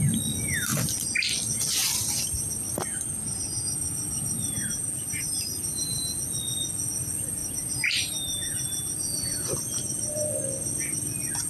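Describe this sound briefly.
A faint, steady, high-pitched chorus of insects trilling.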